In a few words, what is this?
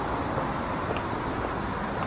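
traffic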